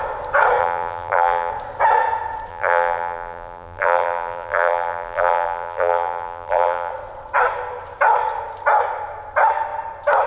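Walker coonhound barking steadily and repeatedly, about one and a half barks a second with a brief pause a little after two and a half seconds in, each bark trailing off with an echo: a coonhound barking treed on a raccoon.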